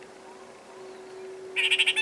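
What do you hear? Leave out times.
Kākāriki (New Zealand parakeet) chattering.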